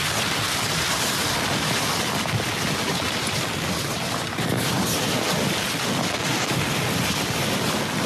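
Rain and wind beating on a Dyneema (DCF) tent, heard from inside as a steady rushing hiss, with some rustling of gear being packed.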